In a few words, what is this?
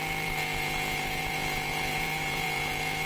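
brush cutter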